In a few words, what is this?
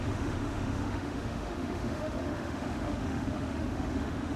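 outdoor rumble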